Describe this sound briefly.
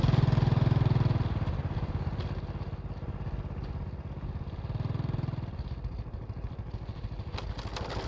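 Small motorbike engine running steadily under way.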